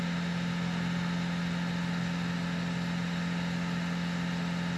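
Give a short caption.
A vehicle engine idling with a steady low hum, heard from inside a car's cabin.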